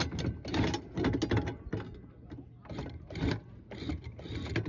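Newly installed electric anchor windlass running, hauling the anchor up to the bow roller: a motor hum under irregular metallic clanks, about two or three a second.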